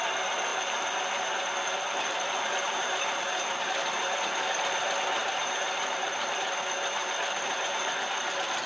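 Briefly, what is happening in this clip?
Hardin Triad planetary concrete grinder running with 100-grit diamonds, grinding dry across a concrete countertop: a loud, steady grinding noise with a constant high motor whine.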